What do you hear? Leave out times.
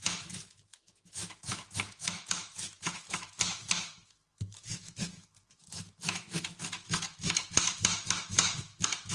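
Knife shredding a white cabbage on a plastic cutting board.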